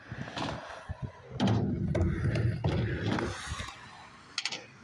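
Skateboard rolling and clattering on a sheet-metal skatepark ramp, with a loud rumble in the middle and several sharp clacks of the board.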